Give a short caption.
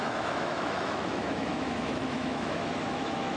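Passenger train moving off slowly, heard from inside a coach: a steady rumble of wheels on the rails.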